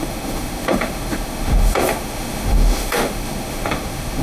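A few sharp taps, about a second apart, of a stirring stick against the rim of a plastic bucket of liquid screen-printing emulsion, the last two the loudest.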